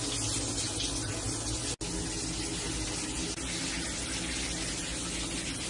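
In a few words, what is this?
shower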